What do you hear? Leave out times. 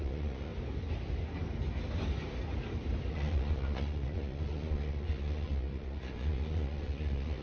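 Freight train of aggregate hopper cars rolling past: a steady low rumble of steel wheels on rail, with a few short clanks.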